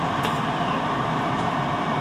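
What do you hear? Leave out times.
Inside a Ginza Line subway car running through the tunnel: a steady rumble of the train on the rails.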